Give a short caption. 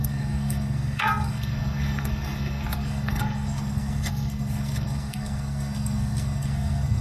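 An engine running steadily as a low, even hum, with a few short clicks and taps of metal being handled.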